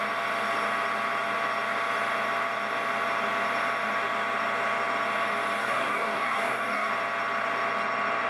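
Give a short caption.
Small lathe running steadily with a whining mix of motor and gear tones while a spinning piston is polished with 4600-grit sandpaper.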